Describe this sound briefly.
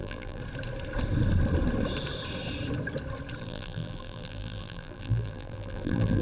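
Scuba diver's regulator breathing underwater.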